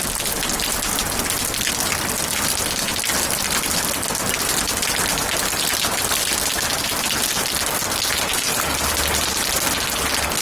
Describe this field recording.
sudden thunderstorm on solstice evening, the drain can't take all the water, (Sony PCM D50 120°)